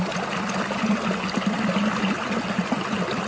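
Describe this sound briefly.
Stream water flowing steadily without a break.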